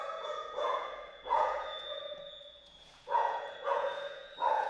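Shelter dogs barking, about five sharp barks at irregular intervals, over a faint steady high-pitched tone.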